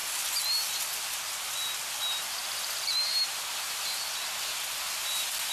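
Outdoor ambience of birds giving short, high chirps now and then, a few close together about two and a half seconds in, over a steady rushing hiss.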